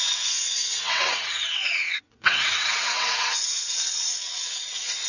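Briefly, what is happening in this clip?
Circular saw with a toothed blade, mounted as a chop saw, cutting through aluminium: a loud hissing screech over a steady whine.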